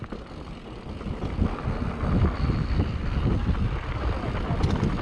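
Mountain bike descending a rough dirt trail: wind and tyre noise with irregular knocks and rattles from the bike over bumps, louder from about one and a half seconds in.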